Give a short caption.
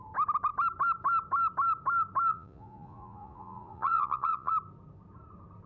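Zebra dove calling.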